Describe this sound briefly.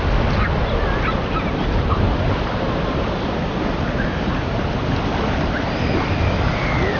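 Ocean surf: waves breaking and washing over the shallows as a steady rush, with wind buffeting the microphone.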